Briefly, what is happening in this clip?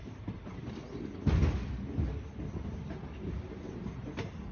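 Passenger coach wheels running on the track as the train pulls into the station.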